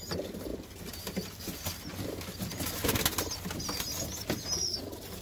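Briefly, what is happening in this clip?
Young Birmingham roller pigeons in a wooden loft cooing softly, with wing flaps and many short taps and scuffles from the birds on the perches.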